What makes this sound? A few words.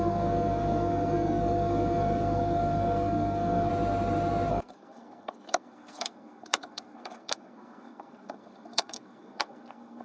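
bandsaw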